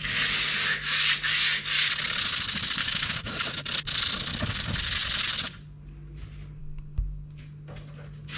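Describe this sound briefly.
Wooden cutting board being hand-sanded with sandpaper wrapped around a small box.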